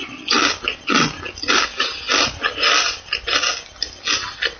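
A person chewing crunchy sea-salt cassava pops, a light, chip-like snack: a run of dry crunches, about three a second.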